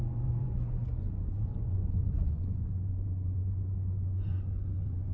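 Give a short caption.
Steady low engine and road rumble inside the cabin of a Mitsubishi Lancer Evolution X being driven, its 2.0-litre turbocharged four-cylinder running at a cruise.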